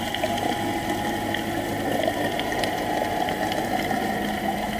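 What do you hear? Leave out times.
Underwater ambience heard through a dive camera's housing.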